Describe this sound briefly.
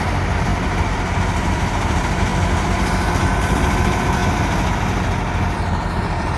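Massey Ferguson 260 tractor's diesel engine running steadily under load, powering a wheat thresher through its PTO shaft, together with the steady whir of the thresher.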